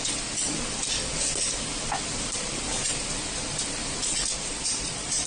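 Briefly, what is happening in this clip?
Someone eating rice pulao by hand, with frequent short wet clicks of chewing and lip-smacking and fingers working the rice on a plastic plate, over a steady fan hum.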